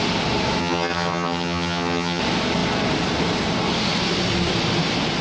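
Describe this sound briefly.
Steady machinery noise of a palletizing line and its roller conveyors: a dense hiss with a low hum and a few faint knocks.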